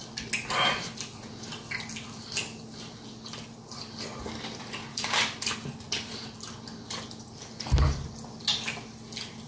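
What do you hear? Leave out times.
Close-up eating sounds of fried chicken: chewing, wet lip smacks and scattered clicks as the meat is pulled apart and eaten.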